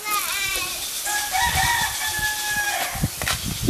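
A rooster crowing once: a short wavering opening, then one long held note that fades out about three seconds in. Low rumbling noise comes in partway through, with a low thump near the end.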